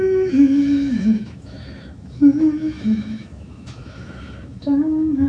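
A woman humming a tune to herself in three short phrases of held, stepping notes, with a brief click near the end.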